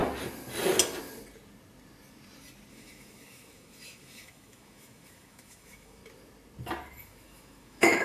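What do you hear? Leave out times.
Parts of a Kela Latina stainless-steel moka pot clinking against each other a few times.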